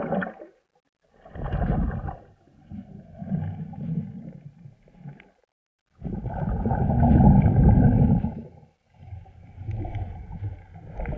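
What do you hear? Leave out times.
Scuba regulator exhaust bubbles gurgling underwater, heard through the camera's waterproof housing.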